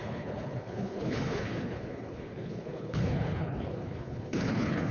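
Two thuds of a volleyball being played in a sports hall, about a second and a half apart, the second louder, each trailing a hall echo, over background chatter.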